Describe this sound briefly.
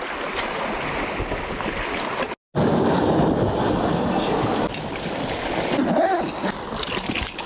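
Sea waves washing against the boulders of a rock breakwater, with wind on the microphone, a steady rushing noise.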